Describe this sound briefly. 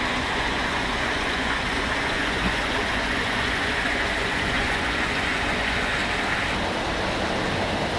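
Steady rush of running water, splashing without pause.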